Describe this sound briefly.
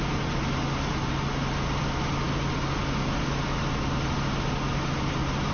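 Helicopter running: a loud, steady drone of turbine and rotor noise with a constant low hum underneath.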